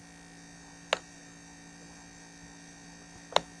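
Steady low electrical mains hum, with two sharp clicks about two and a half seconds apart.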